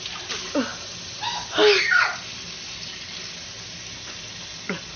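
Kitchen faucet running steadily into a stainless steel sink, with short vocal outbursts over it, the loudest about two seconds in.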